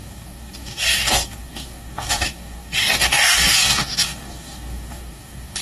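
Paper pages of a paperback book being turned by hand: faint rustles, a short one about one and a half seconds in and a longer one around three and a half seconds in.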